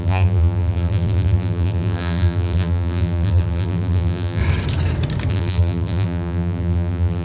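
Plastic candy wrapper crinkling in small hands as a candy is unwrapped, in scattered bursts of crackle, over a steady low hum.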